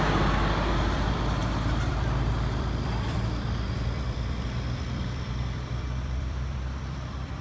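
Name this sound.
truck engine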